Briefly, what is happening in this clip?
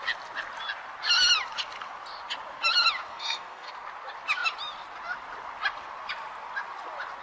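A flock of gulls calling, many short cries coming thick and fast over a steady background rush.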